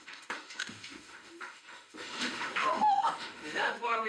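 Scraping and clattering of loose rock and old timbers underfoot while climbing through a mine stope. About halfway through, a louder high, wavering voice-like sound joins in.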